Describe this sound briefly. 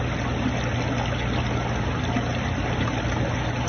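Steady running, trickling water with a low, even hum underneath, from the pump and water circulation of a koi fry pond.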